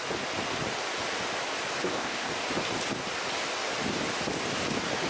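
Typhoon wind and rain: a steady, loud rush of rain and wind, with gusts buffeting the microphone in uneven low flutters.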